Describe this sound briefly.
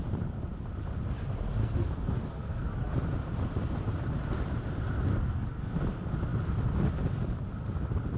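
Wind buffeting the microphone of a camera on a moving car, an uneven low rumble, with the car's road noise underneath.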